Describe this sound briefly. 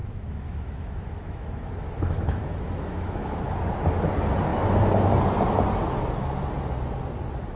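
Outdoor ambience with a steady low rumble and faint insect chirping.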